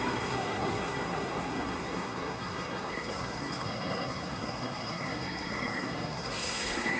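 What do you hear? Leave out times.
Elevated subway train running overhead on the steel structure, a steady loud rumble.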